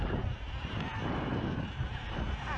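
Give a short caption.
Sur-Ron Light Bee X electric dirt bike being ridden over grass: a heavy, rough rumble of wind on the microphone and the ride, with the electric motor's whine rising and falling in pitch as the speed changes.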